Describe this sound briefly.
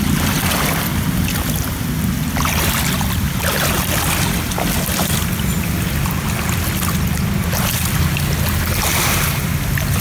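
Wind buffeting the microphone in a steady low rumble, with the wash of shallow sea water and irregular splashes of feet wading through it.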